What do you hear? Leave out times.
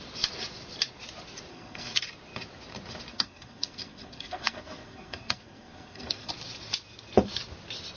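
Irregular small clicks and taps of metal and plastic parts being handled and fitted in a Technics SL-1900 turntable's tonearm base.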